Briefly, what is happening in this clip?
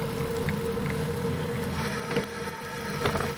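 Wind rushing over the microphone and tyres rolling on asphalt from a moving bicycle, with a steady hum and light clicking throughout.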